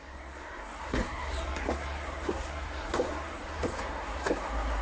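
High-heeled shoes clicking on patio paving stones as someone walks, about one and a half steps a second, starting about a second in.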